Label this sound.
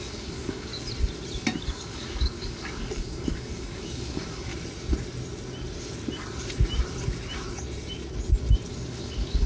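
frying pan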